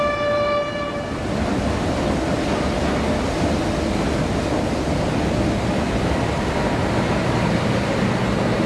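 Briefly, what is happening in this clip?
A steady noise of a train running.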